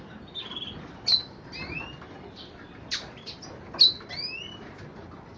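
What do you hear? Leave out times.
Several small cage birds, finches and canaries, chirping and calling together in short, high notes, some sweeping upward. Their wings flutter and tick against the cages.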